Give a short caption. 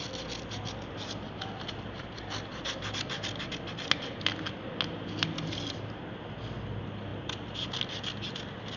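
Scissors snipping through a sheet of green craft paper, cutting out grass blades: irregular runs of short crisp cuts with pauses between them.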